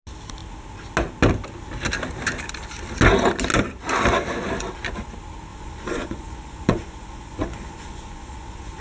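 Hands handling small die-cast toy trams: scattered sharp clicks and knocks, loudest about three seconds in, with a stretch of rustling around then.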